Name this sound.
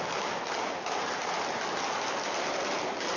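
firecrackers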